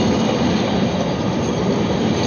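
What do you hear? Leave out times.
Empty BLC container flat wagons of a long freight train rolling past close by: a steady rumble of steel wheels on rail with a faint clickety-clack.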